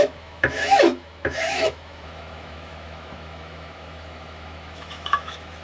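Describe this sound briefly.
Hand rasp and file scraping across cherry wood to shape a curved cutout.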